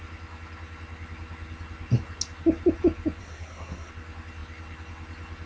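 Steady low hum, with a click a little over one and a half seconds in followed by four or five short, soft, falling vocal sounds and one more about a second later.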